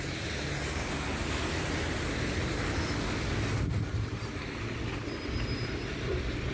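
MAZ-203 city bus running its diesel engine steadily as it pulls up alongside on a wet road, with a hiss of spray and wet road over it. A short thump about three and a half seconds in is the loudest moment.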